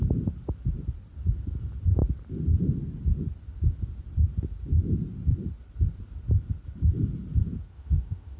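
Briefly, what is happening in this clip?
Human heartbeat recorded through the chest wall: dull low thumps in a steady rhythm, with a low rumble between beats, while the chest is repeatedly pressed in. A faint steady high whine runs underneath.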